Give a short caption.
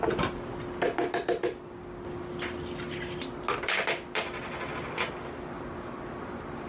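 Kitchen cooking sounds around stainless steel pots: clusters of sharp metal clinks and clatters of utensils against the pots, and broth being ladled and poured.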